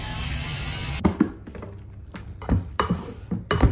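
An electric shaver hisses steadily for about the first second. It stops abruptly, and a few light clacks and scrapes follow as a plastic rice paddle works freshly cooked rice in a rice cooker's inner pot.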